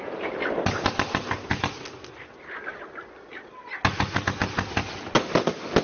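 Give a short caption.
Spektakel 126-shot automatic firework cake firing in rapid succession.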